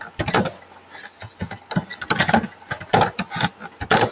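Computer keyboard being typed on: irregular key clicks, a few in quick succession with short pauses between.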